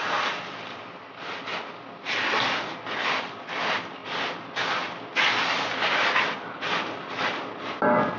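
A black-headed spatula scraping and stirring a dry, crumbly mixture of roasted flour, semolina and sugar in a nonstick wok, in repeated strokes about two a second, with a single louder clack about seven and a half seconds in.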